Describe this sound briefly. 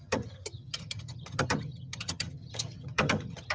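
Metal hand tools clicking and clanking against engine parts.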